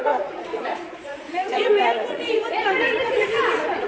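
Several people talking at once: overlapping chatter with no single clear voice.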